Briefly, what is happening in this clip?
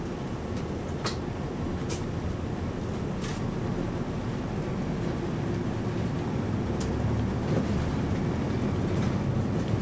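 Cabin noise of a city route bus under way.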